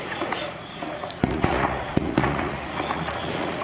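Gunfire: a scatter of sharp shots, with a cluster of louder ones about one and a half to two and a half seconds in.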